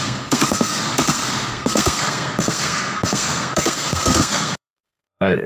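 Rifle fire from soldiers in a forest, heard through the audio of a played-back combat video: many sharp, irregular shots over a steady hiss, cutting off suddenly near the end.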